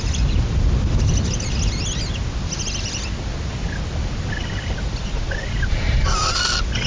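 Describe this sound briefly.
Barn owls calling in the nest box.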